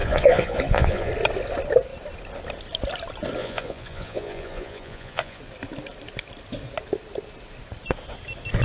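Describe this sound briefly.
Underwater recording of short-finned pilot whales: scattered sharp clicks and wavering calls over a steady gurgle of water.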